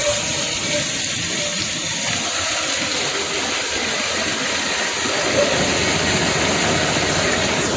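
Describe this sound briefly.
Cylindrical grinding machine running, its grinding wheel grinding the spray-welded surface of a screw shaft while coolant pours over the work: a steady hiss of wheel and coolant over the hum of the machine.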